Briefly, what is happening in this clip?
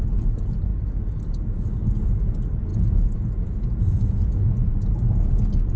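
Steady low rumble of road and engine noise heard from inside a moving car's cabin, with faint small clicks and rattles now and then.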